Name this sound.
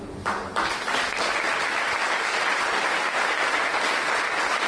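applause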